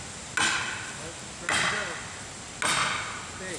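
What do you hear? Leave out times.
An axe chopping into a standing tree trunk.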